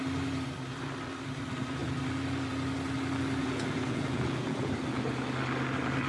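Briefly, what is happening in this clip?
Pickup truck towing a car trailer loaded with a car, pulling away over a snowy driveway.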